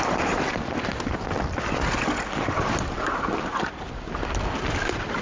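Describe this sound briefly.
Rustling and scraping of a felled dry spruce and its dead branches being handled in snow, with many sharp cracks and snaps of brittle twigs.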